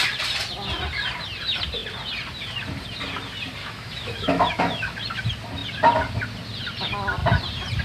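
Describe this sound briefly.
A flock of native free-range chickens clucking while pecking at the ground and wooden feeders, with many quick pecking taps.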